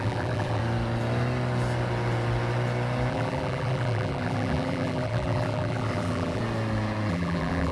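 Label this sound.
buggy engine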